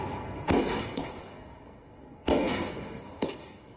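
Aerial fireworks bursting: four sharp bangs in two pairs, each trailing off slowly.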